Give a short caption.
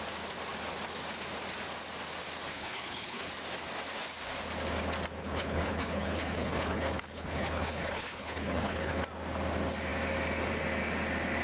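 A 1989 Finn-Power TP 3015 CNC turret punch press with shear running its program and cutting sheet stock. There is a steady low hum and a constant mid-pitched whine under dense mechanical noise, with several brief dips in level.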